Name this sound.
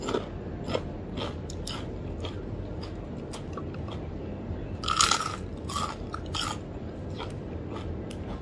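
chewing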